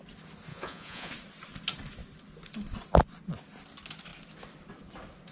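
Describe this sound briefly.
A kitten playing with a wand toy on a concrete floor: scattered light taps and scuffs from paws and toy.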